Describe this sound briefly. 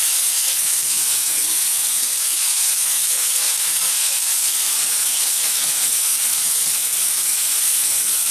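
Wooden boards being sanded.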